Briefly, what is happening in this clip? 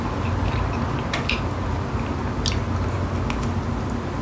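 Chewing and biting a crunchy homemade cookie.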